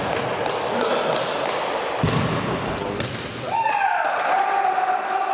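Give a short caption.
A basketball bouncing a few times on a gym's wooden floor during a free throw.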